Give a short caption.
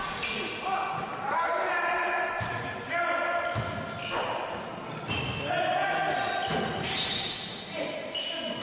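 A basketball bouncing on a gym court, with many separate thuds scattered through the play. Players' voices call out indistinctly over them, and the sound echoes in the large hall.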